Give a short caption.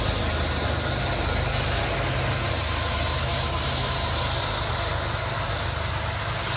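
Union Pacific freight train passing.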